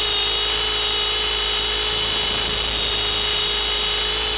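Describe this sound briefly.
RC helicopter's motor and rotors heard from a camera mounted on the helicopter itself: a loud, steady whine that wavers only slightly in pitch as it flies.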